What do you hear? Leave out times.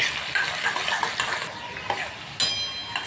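Chopped onion frying in hot oil with mustard seeds in a kadhai, the tempering (phodni) for a curry.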